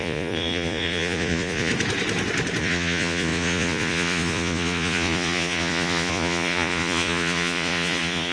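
An engine or motor running steadily with a fast rattle.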